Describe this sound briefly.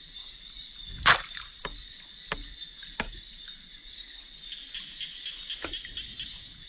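Steady high-pitched insect drone of the forest, with scattered sharp clicks and knocks.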